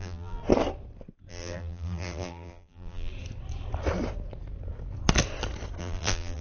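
Close-miked eating: wet chewing of hand-eaten rice and kadhi, then several crisp crunching bites of fried papad about five seconds in.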